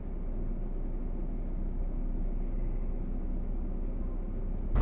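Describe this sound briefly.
Car dashcam audio.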